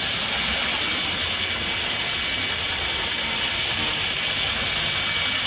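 Steady city-centre background noise: an even wash with a low rumble and hiss, no single event standing out.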